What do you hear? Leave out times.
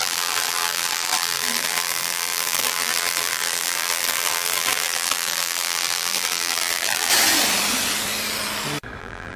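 Handheld angle grinder running against the wood of a turned vase: a steady motor whine with grinding hiss.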